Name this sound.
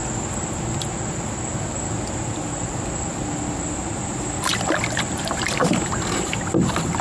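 kayak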